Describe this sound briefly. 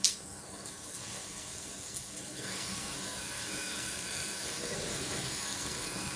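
Water spray hissing from a handheld propeller showerhead as the water comes on.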